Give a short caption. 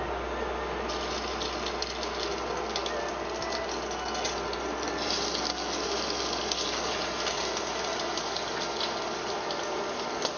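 Pieces of boiled chicken breast sizzling and crackling in hot sesame oil in a stainless-steel frying pan as they are added.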